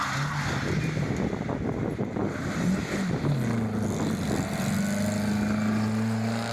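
Rally car going past at speed on a gravel stage, its engine revving up and down. Tyres and gravel crackle loudest as it goes by, then the engine note steadies as it drives away.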